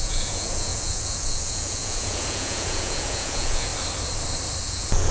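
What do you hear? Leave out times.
High-pitched insects buzzing steadily, with a faint pulsing note above the drone.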